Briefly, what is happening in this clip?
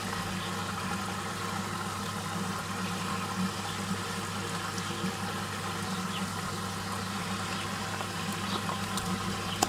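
Steady motor hum under swirling water from a whirlpool tank.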